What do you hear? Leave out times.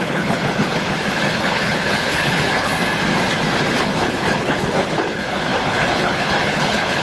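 Train passing close by.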